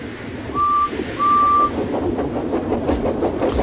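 Steam locomotive whistle giving two short, single-pitched toots, followed by the hiss and puffing of the engine getting under way near the end.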